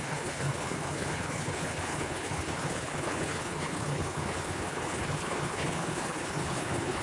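Kubota DC-105X rice combine harvester running steadily while cutting and threshing: a loud, even engine drone with a steady rushing hiss over it.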